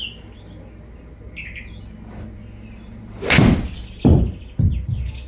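A golf club striking the ball off a simulator hitting mat with a sharp crack about three and a half seconds in, followed by two duller thuds within the next second and a half.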